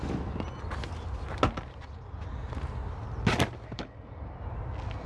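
Scrapes and knocks of compost being shovelled into a fabric air pot and worked by hand, with two sharper knocks about one and a half and three seconds in, over a steady low rumble.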